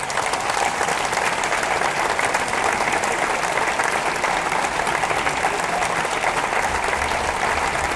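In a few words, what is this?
audience applause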